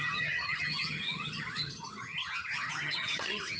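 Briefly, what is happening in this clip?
Many white-rumped shamas singing at once from their contest cages: a dense tangle of fast, overlapping whistles, trills and chirps.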